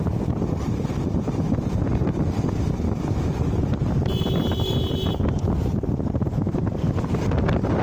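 Wind buffeting the microphone on a moving motorcycle, a loud steady rush over the low rumble of engine and road. A brief high steady tone sounds for about a second midway.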